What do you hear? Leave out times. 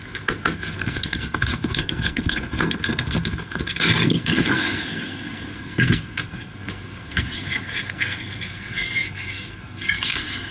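The plastic arm housing of a GHD hair straightener being handled: scattered sharp clicks and knocks of hard plastic.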